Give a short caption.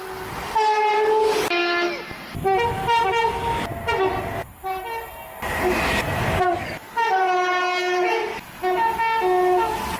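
UK passenger trains sounding their two-tone horns, one short high-low blast after another, with the rushing noise of trains passing between them.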